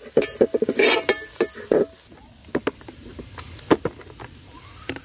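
Steel spoon scraping and clinking against a metal cooking pot while stirring shallots, garlic, ginger and green chillies frying in oil, with a faint sizzle. The clicks come thick and fast for the first two seconds, then only now and then.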